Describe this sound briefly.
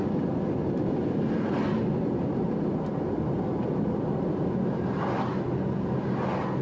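Road and tyre noise of a car driving along a highway, heard from inside the cabin.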